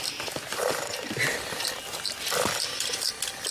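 Small clicks and rustles from handling boxed FurReal toy pets and their packaging on a store shelf, with a louder brush of noise a little after four seconds.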